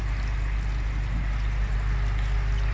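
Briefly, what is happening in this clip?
Pond pump running with water rushing steadily through plastic pipework, a low steady hum under an even flowing noise.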